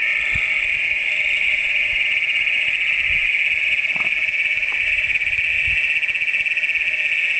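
A dense chorus of Great Plains toads calling: many males' long, pulsed trills overlap into one continuous, loud, high-pitched drone.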